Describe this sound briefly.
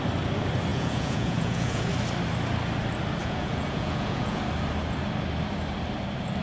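Twin-engine widebody airliner's jet engines at takeoff thrust.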